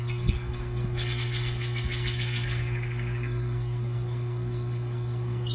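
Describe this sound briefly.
Songbirds chirping over a steady low hum.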